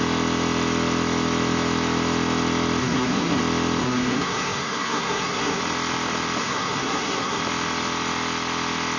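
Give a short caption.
Steady machine hum made of several steady tones over a constant hiss.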